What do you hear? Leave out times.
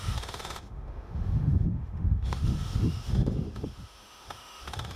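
Power drill driving screws into a wooden gutter support, in three runs of steady motor whine.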